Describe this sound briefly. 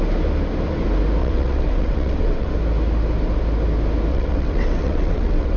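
Double-decker bus running, heard from inside on the upper deck: a steady deep engine rumble with road noise.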